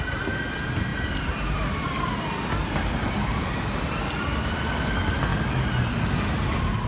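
An emergency-vehicle siren wailing, its pitch sliding slowly down and up every few seconds, over the steady rumble of road traffic.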